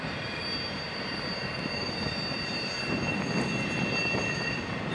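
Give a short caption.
CSX double-stack intermodal freight train rolling past.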